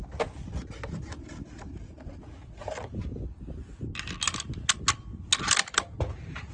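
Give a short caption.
Handling noise from a Winchester Model 70 rifle on a shooting rest: rubbing and scattered clicks.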